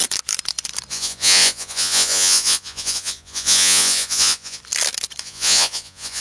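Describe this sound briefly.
Brown packing tape pulled off its roll in repeated screeching strips as it is wound around a paper-wrapped firework cake. Quieter rustling and handling come first.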